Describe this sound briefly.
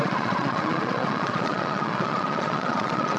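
Hero Splendor motorcycle's single-cylinder four-stroke engine running while the bike is ridden, with road and wind noise, heard close up from a camera on the leg guard.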